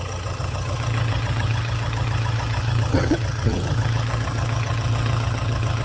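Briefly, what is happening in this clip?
A Kia Sorento's 2.5-litre four-cylinder common-rail turbodiesel idling steadily, with an even diesel pulse. It has only just been started for the first time after being fitted as a used replacement engine.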